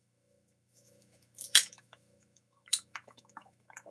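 Small plastic water bottle being handled and its cap twisted open: one sharp plastic crack a little under two seconds in, a second near three seconds, then a few light plastic clicks and crinkles as it is lifted to drink.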